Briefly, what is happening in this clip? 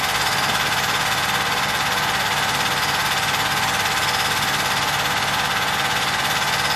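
Film projector running steadily: a constant mechanical whirr and hum that holds unchanged throughout.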